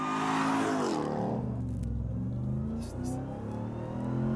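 Ram TRX's supercharged 6.2-litre Hemi V8 under hard acceleration. The revs climb, drop back sharply about half a second in, then climb steadily again and drop once more near the end.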